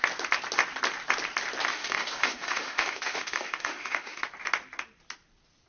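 Audience applauding: a dense run of hand claps that thins out about four and a half seconds in, ending with a few last claps.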